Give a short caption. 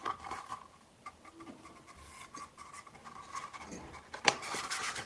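A rolled paper letter tied with string being untied and unrolled by hand: quiet rustling and rubbing.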